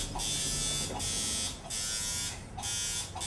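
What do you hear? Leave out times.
Electric tattoo machine buzzing steadily while tattooing, with two brief stops.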